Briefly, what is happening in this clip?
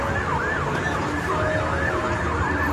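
Emergency vehicle siren going by on a city street.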